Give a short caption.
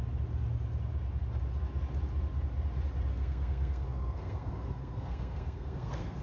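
Diesel freight train going by: a loud, steady low engine rumble with rail cars clicking and knocking.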